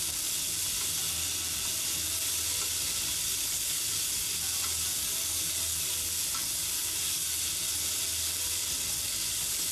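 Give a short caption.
Sliced green peppers sizzling steadily in oil in a nonstick frying pan while being stirred with wooden chopsticks.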